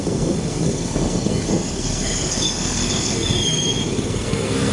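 Steady low rumble of engine and wind noise on a moving motorcycle, with a few faint high squeals about two to four seconds in.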